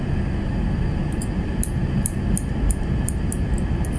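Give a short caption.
Steel hair-cutting scissors snipping through wet hair.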